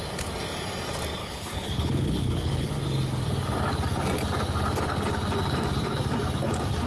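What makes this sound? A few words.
vehicle engine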